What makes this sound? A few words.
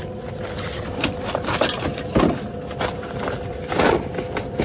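wooden table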